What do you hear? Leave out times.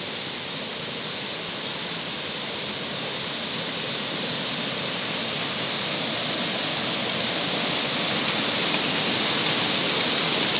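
River water rushing over a weir and down white-water rapids.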